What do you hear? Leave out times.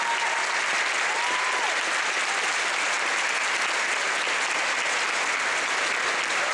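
Large audience clapping steadily in a standing ovation.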